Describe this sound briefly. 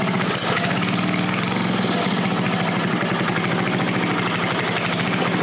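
Old 5 hp single-cylinder horizontal-shaft small engine running steadily on a bench test stand.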